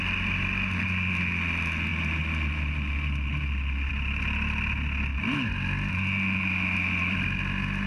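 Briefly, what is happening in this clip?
Onboard sound of a YCF 125cc four-stroke single-cylinder pit bike engine running hard on track, its pitch climbing steadily under throttle and dropping back several times as the rider shifts or backs off for corners.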